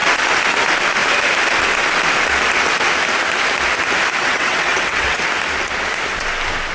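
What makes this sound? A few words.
audience applause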